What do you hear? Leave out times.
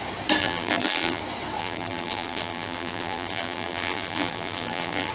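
Cooking oil heating in an aluminium kadai, giving faint scattered ticks and pops.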